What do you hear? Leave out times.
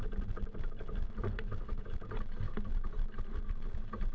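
Steady low rumble of a bicycle rolling over city pavement, picked up by a camera mounted on the handlebars, with street traffic in the background.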